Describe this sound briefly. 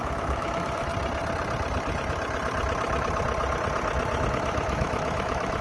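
Ford 7000 tractor's turbocharged four-cylinder diesel engine idling steadily.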